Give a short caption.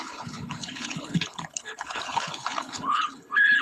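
Wet splashing and sloshing from a container crowded with small live fish in shallow water as a hand digs through them, with many small wet clicks.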